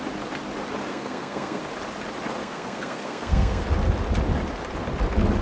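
Steady rain falling, with a low rumble of thunder breaking in suddenly about halfway through and rolling on.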